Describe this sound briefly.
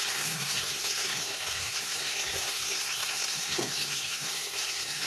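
Chopped vegetables sizzling with a steady hiss in hot mustard oil in a frying pan while a wooden spatula stirs them, with a few light scrapes of the spatula.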